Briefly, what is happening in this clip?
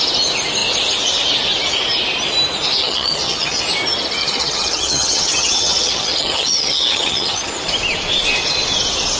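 Outdoor ambience: a continuous, dense chorus of high-pitched chirps and trills.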